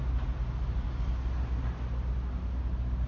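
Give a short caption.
Traffic on a busy city street: cars and a taxi passing and pulling away from the lights, over a steady low rumble.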